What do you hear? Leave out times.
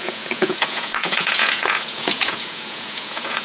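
Small plastic toy wrestling figure being handled and set down on a hard tabletop: an irregular run of light clicks and taps.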